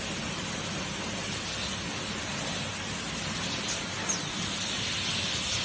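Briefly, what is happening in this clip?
Bottled-water packing line machinery running: a steady rushing hiss.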